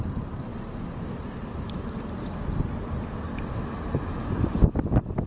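Steady road and engine noise of a moving car, heard from inside it, with wind buffeting the microphone for the last second or so.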